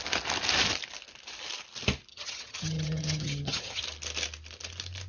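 Plastic wrapping of a sealed jewelry package crinkling loudly for about a second, then quieter crackles and rustles as the package is pulled open.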